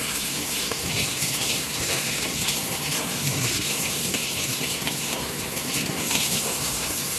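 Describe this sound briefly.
Water running in a steady, unbroken spray with an even hiss.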